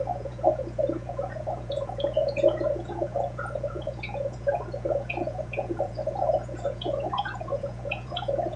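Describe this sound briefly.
Aquarium water bubbling and gurgling continuously, with small pops and drips, over a steady low hum.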